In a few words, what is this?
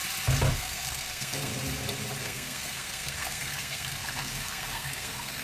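frying meat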